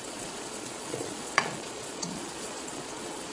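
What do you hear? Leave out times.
Chopped onions sizzling steadily in a little oil in a frying pan as they are softened, not browned. A metal slotted spatula stirs them, clicking and scraping against the pan now and then.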